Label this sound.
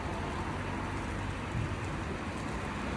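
sparkler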